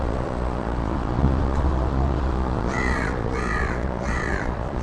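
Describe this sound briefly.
Steady city street traffic noise.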